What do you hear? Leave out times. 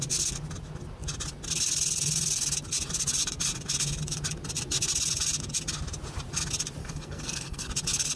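Felt-tip marker tip rubbing and scratching across paper in repeated colouring strokes of uneven length.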